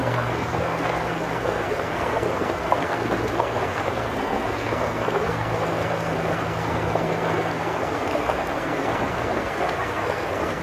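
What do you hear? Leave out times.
Shallow trout stream rushing and burbling over rocks in a steady riffle, with a faint low hum that comes and goes underneath.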